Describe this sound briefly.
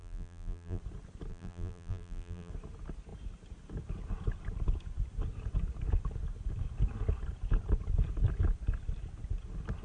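Water splashing and dripping from a double-bladed paddle's strokes as an inflatable kayak is paddled.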